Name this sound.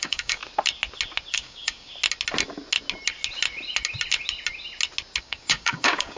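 clicks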